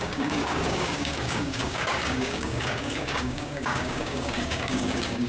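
Young French bulldog puppies grunting and whimpering in short low calls while they jostle, with sharp crackles of newspaper under their paws about three times.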